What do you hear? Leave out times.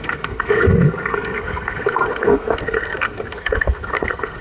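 Muffled water sloshing and gurgling picked up by a camera held underwater, with many scattered clicks and a few dull knocks.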